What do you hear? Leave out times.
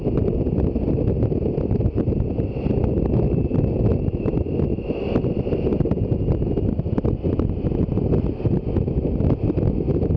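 Steady, loud wind rush buffeting the microphone while riding a BMW K1600 GTL touring motorcycle at road speed.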